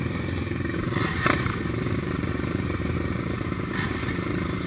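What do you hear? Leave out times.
Suzuki LTR 450 quad's single-cylinder four-stroke engine idling and running at low speed, picked up by a camera mounted on the quad.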